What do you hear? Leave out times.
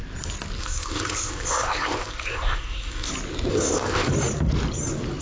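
Kayak paddling on calm water: paddle blades dipping and pulling through the water with drips and swishes, and a few sharp knocks of the paddle against the hull.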